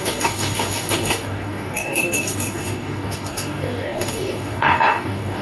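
An egg being beaten in a drinking glass: quick, even clinks of a utensil against the glass, about five a second, stopping about a second in. Near the end come two sharp knocks close together.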